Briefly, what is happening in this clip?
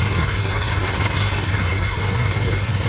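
Diesel engine of a Doosan DX225LCA tracked excavator running steadily at idle, a constant low hum with a hiss over it.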